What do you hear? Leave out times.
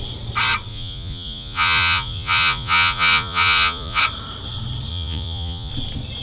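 A steady, high insect chorus with an even pulsing trill runs throughout.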